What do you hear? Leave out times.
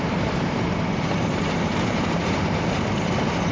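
Steady drone inside the cab of a first-generation Dodge Cummins D250 pickup cruising at about 65 mph: the Cummins turbo diesel running under light load at an easy cruising speed, mixed with wind and road noise.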